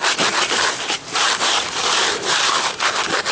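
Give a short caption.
Snow being brushed off a plaque on a boulder by hand.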